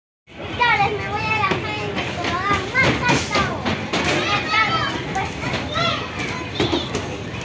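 Silence for about a second, then many children shouting, squealing and chattering together at once.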